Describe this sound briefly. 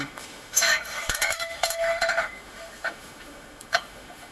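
Light metal clinks and taps as steel parts of a power weeder's gear-handle assembly are handled: a small lock being fitted to the gear rod against the painted steel frame. A stretch of clatter comes first.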